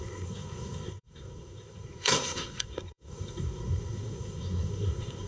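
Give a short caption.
Homemade slingshot air rifle firing.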